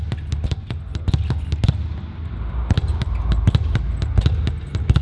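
Leather speed bag being punched, a rapid run of sharp knocks, several a second, as the bag rebounds off its overhead platform board, with a brief break near the middle.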